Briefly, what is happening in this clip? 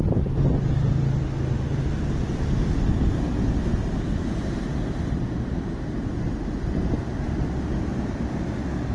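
Rough sea surf breaking and churning against rocks and a concrete tetrapod breakwater, heavily buffeted by wind on the microphone.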